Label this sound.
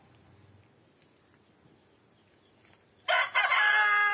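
rooster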